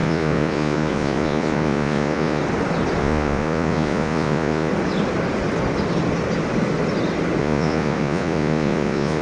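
Large industrial ventilation fans running in a livestock shed: a steady rush of moving air with a low, even motor hum.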